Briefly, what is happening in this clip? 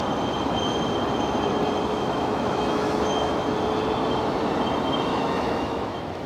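Miniature railway train running on the track: a steady running noise with a thin, high wheel squeal that comes and goes.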